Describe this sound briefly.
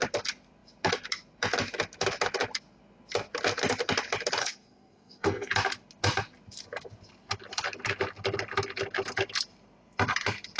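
Hand screwdriver backing out the small screws from the plastic bottom case of an Acer Aspire 7535 laptop, making irregular clicks and short scraping bursts.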